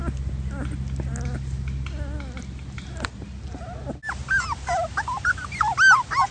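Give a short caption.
Three-week-old Labrador Retriever puppies whimpering and squeaking.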